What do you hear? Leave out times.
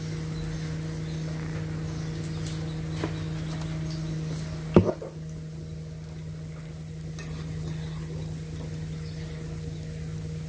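Vegetable Manchurian balls deep-frying in hot oil, a steady sizzle over a constant low hum.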